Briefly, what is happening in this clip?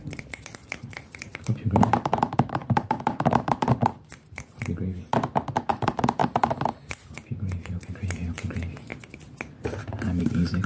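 Fast, aggressive ASMR trigger sounds close to the microphone: rapid mouth sounds and hand movements, a dense stream of quick clicks and taps with short wordless vocal stretches in between.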